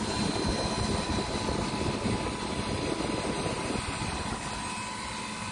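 Walk-in cooler condensing unit running: steady rushing of the condenser fan over a low compressor hum.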